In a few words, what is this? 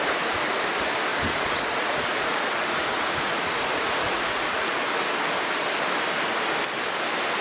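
river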